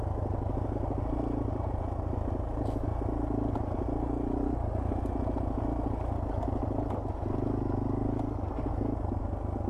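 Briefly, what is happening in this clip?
Yamaha TW200's single-cylinder four-stroke engine running at low speed as the bike is ridden down a rocky trail.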